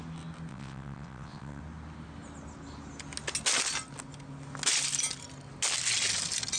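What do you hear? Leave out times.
Scale model car being stomped and crushed under sneaker soles on asphalt, its body and parts cracking and snapping apart.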